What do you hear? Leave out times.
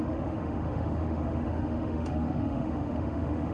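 Inside the cabin of a Boeing 737-800 climbing after takeoff: its CFM56-7B turbofan engines running steadily, a constant dense rumble with a low, even hum.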